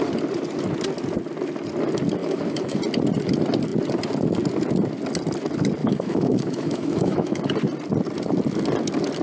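Footsteps of someone walking on a wet paved roadside, with irregular knocks and rustling from a bundle of fishing rods being carried.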